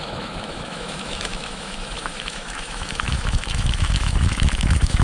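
Water in a small pot heating toward a boil on a backpacking alcohol stove: a steady bubbling hiss with fine crackles. A low rumble joins about three seconds in and grows louder.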